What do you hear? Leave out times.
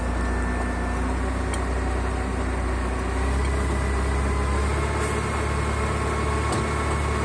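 LKT forestry skidder's diesel engine running steadily.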